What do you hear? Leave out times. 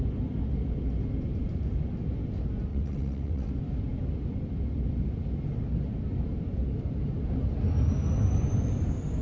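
Cabin noise of an Alstom MOVIA R151 metro train running on the East-West Line and drawing into a station.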